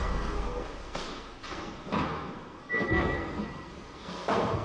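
Irregular clunks and thumps, one every second or so, with a brief high tone near the start and a longer one about three seconds in.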